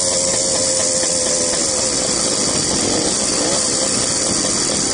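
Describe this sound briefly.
Two-stroke YD100 bicycle engine kit running under a rider.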